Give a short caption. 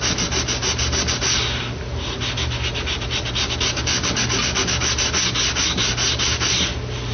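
Small folded piece of sandpaper rubbed back and forth in a saw-cut groove in a balsa wood glider wing.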